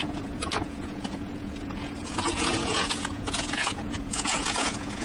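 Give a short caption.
Plastic tarp sheet rustling and crinkling in short, irregular swishes as it is handled and pressed into place, with a few sharper clicks and a faint steady low hum underneath.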